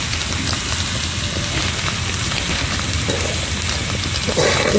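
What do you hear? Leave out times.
Petrol-fed fire burning chicken in an iron wok: a steady crackling sizzle with a few sharp pops.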